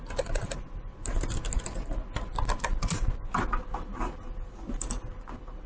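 Typing on a computer keyboard: an irregular run of short key clicks.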